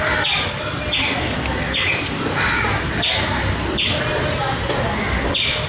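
A bird calling over and over in short notes, roughly one every second with a couple of longer gaps.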